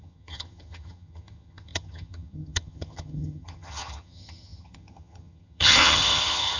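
Scattered clicks and knocks of a phone being handled and bumped, then a burst of about a second near the end of a remote-control car's small electric motor and wheels whirring close to the microphone.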